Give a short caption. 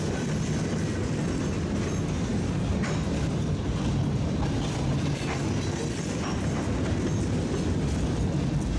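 Freight cars rolling past close by, a tank car, covered hoppers and open gondolas: a steady rumble of steel wheels on rail with scattered clacks as the wheels cross the track.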